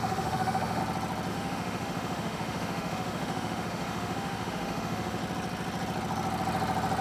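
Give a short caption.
Small single-cylinder engine of a homemade propane-fuelled generator running steadily, its exhaust, fed through a makeshift muffler, a little bit noisy; the pitch and level shift slightly a few times.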